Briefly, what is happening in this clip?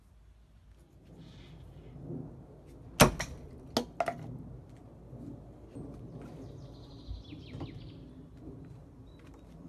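Thrown axes striking a wooden throwing target (a log-slice disc patched with hardwood), giving sharp thunks and clusters of knocks.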